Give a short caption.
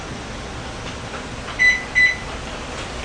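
Microwave oven's control panel beeping as its buttons are pressed: a beep as the oven's running hum cuts off.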